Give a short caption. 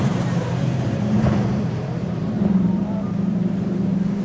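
Several outboard engines on fast boats running at speed, a steady low drone over the rush of water from the hull and wake.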